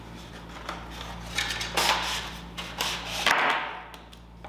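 A Berlinwood fingerboard box being opened: a black inner box slides out of its cardboard sleeve. The sound is a few bursts of cardboard scraping and rustling, with light knocks.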